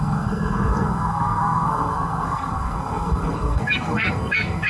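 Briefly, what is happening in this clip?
Turkey yelping.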